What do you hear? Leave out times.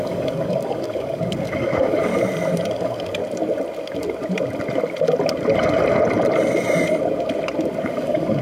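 Underwater sound heard through a camera housing.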